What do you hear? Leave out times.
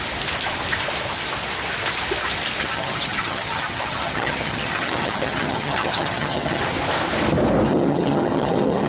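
Steady heavy rain falling.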